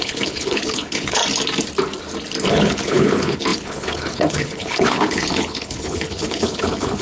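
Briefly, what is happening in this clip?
Stiff-bristled scrub brush sloshing in a bucket of soapy water and scrubbing a wet wire fan guard, with irregular splashes and swishing strokes.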